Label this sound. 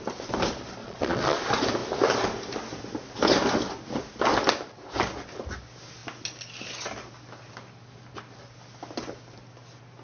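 fabric bag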